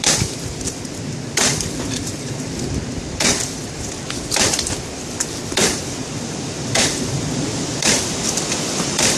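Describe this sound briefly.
Busse NMFBM chopper, a big convex-edged steel knife, chopping into the limb of a fallen tree.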